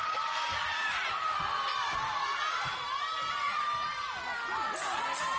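A crowd of kids and teenagers cheering and shouting loudly, many high voices overlapping, with sharper shrieks about four and a half seconds in.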